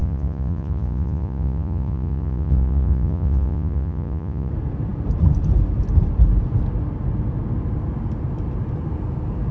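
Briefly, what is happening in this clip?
Mercedes-Benz W124 coupe's M104 straight-six engine running steadily after a cold start, with a few brief louder swells.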